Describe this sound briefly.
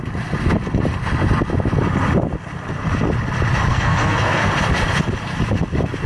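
A small outboard-powered boat at sea, heard as a steady low rumble with wind buffeting the microphone. Scallop shells clatter in quick, uneven clicks as they are handled and poured into plastic crates.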